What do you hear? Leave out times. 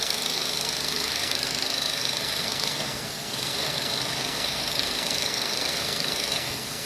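BK-30 computerized quilting machine running, its Pfaff 1245 sewing head stitching steadily as it is driven across the framed fabric. There is a steady high whine.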